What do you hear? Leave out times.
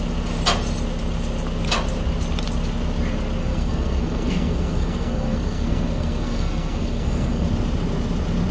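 A vehicle engine idling steadily, a low even hum.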